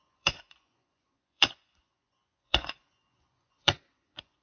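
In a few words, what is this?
chopping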